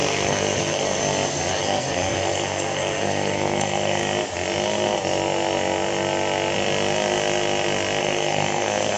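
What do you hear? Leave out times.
A motor engine running steadily, with a thin high whine above its drone.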